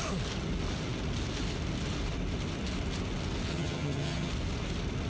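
Inside a car's cabin while driving through heavy rain on a wet road: a steady low rumble with an even hiss from the tyres on the water and the rain on the car. A throat is cleared right at the start.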